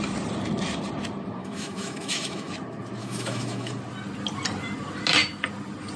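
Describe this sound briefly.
Kitchen handling sounds: scattered scrapes, rustles and clicks as dough is smoothed onto baking paper on a metal tray and dishes are moved. There are a few sharper knocks.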